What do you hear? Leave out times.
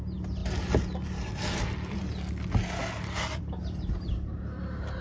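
Pony feed pellets being scooped and poured from a plastic scoop into a plastic feed bucket: several rattling pours with a few sharp knocks of the scoop against the container, over a steady low hum.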